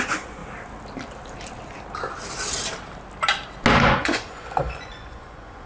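A spoon stirring and scraping in a pan of thick cream sauce: faint clicks and soft scrapes, with one sharper clink about three seconds in.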